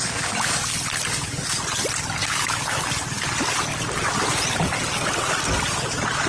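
Small boat's engine running steadily with a low rumble, with wind on the microphone and scattered light knocks.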